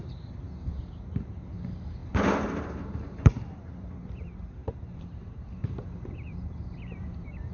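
Basketball bouncing on an asphalt court: a few dribbles, a short rush of noise about two seconds in, then one loud sharp smack a second later, followed by a few weaker bounces.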